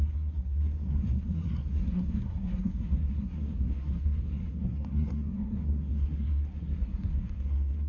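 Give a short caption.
Steady low rumble from a vehicle riding along a rough dirt track, with scattered knocks from bumps.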